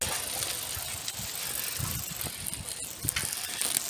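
Small bicycle being ridden, its freewheel ticking and its parts rattling over a steady hiss.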